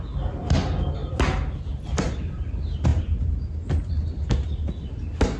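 Paper towel being dabbed against a painted AR-15 rifle to blot on camo paint: a series of faint, soft taps, a bit more than one a second.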